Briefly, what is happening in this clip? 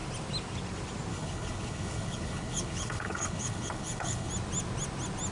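Nuttall's woodpecker nestlings begging from inside the nest cavity.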